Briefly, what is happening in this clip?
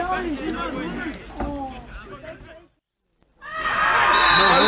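Men's voices shouting and calling across a football pitch.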